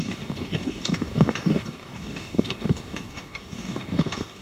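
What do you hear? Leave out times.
Bicycle ride on a rough rural road: irregular rattles and knocks from the bike and the hand-held phone over a steady riding noise.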